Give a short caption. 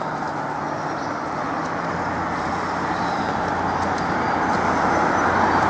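Steady outdoor rushing noise that grows gradually louder, with a few faint high bird chirps over it.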